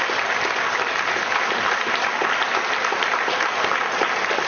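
An audience applauding steadily: many hands clapping together.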